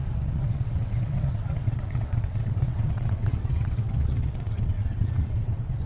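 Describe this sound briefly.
Background chatter of a crowd of people over a steady low rumble.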